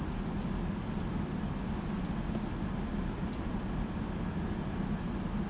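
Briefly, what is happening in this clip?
Steady cabin noise inside an Airbus A380 in flight: engine and airflow sound heard from an economy seat, strongest in the low range.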